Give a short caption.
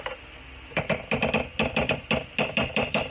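A spoon tapped quickly and repeatedly against the rim of a square pan, knocking off cream of chicken.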